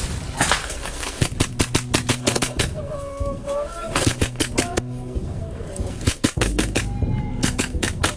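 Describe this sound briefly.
Tokyo Marui Glock 17 gas-blowback airsoft pistol fired in four quick strings of shots, about ten shots in the first string and a handful in each of the next three.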